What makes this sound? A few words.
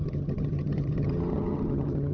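car engine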